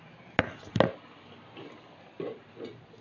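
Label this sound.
knock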